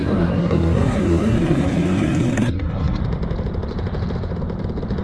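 Dirt bike engine running under way, heard from the rider's own bike. About two and a half seconds in, the sound cuts abruptly to another riding clip with a pulsing engine sound.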